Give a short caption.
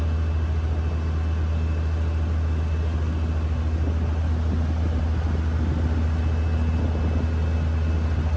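A fishing boat's engine running steadily underway: a loud, even low drone, with the rush of water and wind over it.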